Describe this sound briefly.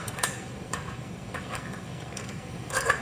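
Scattered light metallic clicks and clinks as the bolted mounting bracket on the back of a metal satellite dish is handled, coming in small clusters, over a steady low hum.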